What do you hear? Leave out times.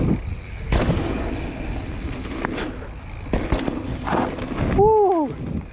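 Mountain bike ridden fast down a dry dirt jump trail, heard from a chest-mounted camera: steady tyre and rushing noise, with sharp knocks and rattles as the bike lands and hits bumps.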